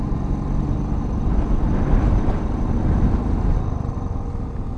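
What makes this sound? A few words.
motorcycle engine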